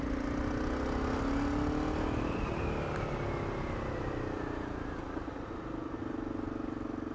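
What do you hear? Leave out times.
Motorcycle engine running while riding.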